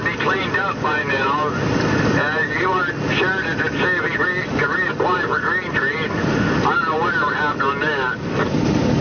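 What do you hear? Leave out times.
Cab of a moving vehicle at highway speed.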